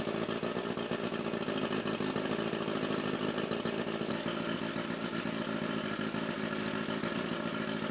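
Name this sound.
outboard motor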